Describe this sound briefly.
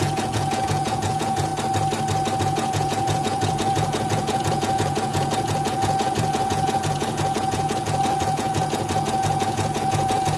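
CNY portable computerized embroidery machine stitching a design at a rapid, even pace, with a steady motor whine over the needle strokes. It is a test stitch-out after repair, and the stitching is running smoothly.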